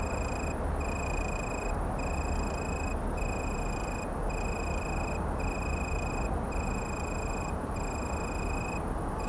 Rheinufer, Köln - Weinhähnchen (Oecanthus pellucens)
Italian tree cricket, Weinhähnchen, (Oecanthus pellucens) closeup in a bush
(Sony PCM D50)